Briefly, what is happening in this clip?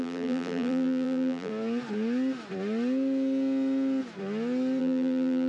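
Snowmobile engine being ridden hard, revving up and down over and over as the throttle is worked, with short steady stretches at high revs.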